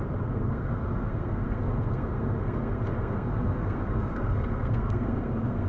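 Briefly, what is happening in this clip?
A car driving at steady road speed, heard from inside: an even, low rumble of tyre, road and wind noise with the engine under it.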